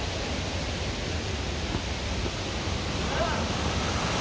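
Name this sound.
waterfall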